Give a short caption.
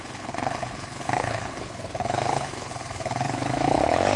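Motocross bike engine revving up and down on a sand slope.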